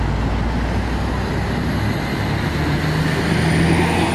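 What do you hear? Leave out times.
Busy road traffic at a city intersection: car and heavy truck engines and tyre noise.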